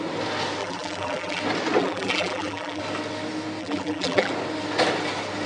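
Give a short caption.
Track excavators at demolition work: a steady diesel engine hum with irregular metallic clanks and knocks of steel on concrete.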